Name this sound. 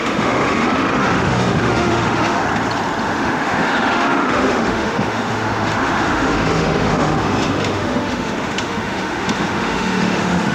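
road traffic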